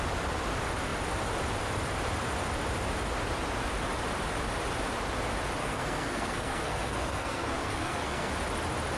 Près de la cabane Le Dahu, le bruit du torrent domine, quelques stridulations de sauterelles et criquets émergent ainsi que le tintement aléatoire de cloches de vaches.
France métropolitaine, France, 16 August 2022, ~19:00